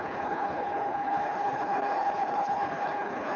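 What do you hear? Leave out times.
Kintetsu 2430 series electric train running at speed, heard from inside the car: steady rolling noise with a continuous high whine.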